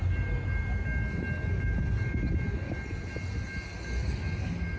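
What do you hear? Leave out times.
Horn of an approaching Norfolk Southern freight train's lead locomotive, a GE AC44C6M, sounding one long steady chord of several notes, with wind rumbling on the microphone.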